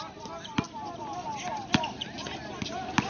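Basketball bouncing on an outdoor hard court, four separate bounces about a second apart, over voices in the background.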